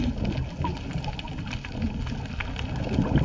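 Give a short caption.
Scuba diver breathing through a regulator underwater.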